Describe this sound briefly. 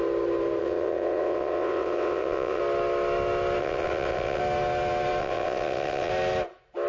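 A steam traction engine running with a fast, even beat.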